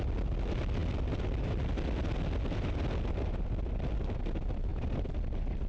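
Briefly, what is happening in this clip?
Car driven at speed on a racetrack, heard through a camera mounted outside the car.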